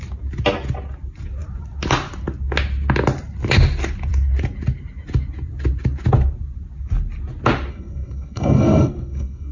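Plastic bottle packed with kinetic sand being handled and pressed on a table: scattered sharp knocks and thunks of the plastic, the loudest about 1.5, 3.5 and 7.5 s in, with short bursts of crinkling plastic and scraping sand, one near the end.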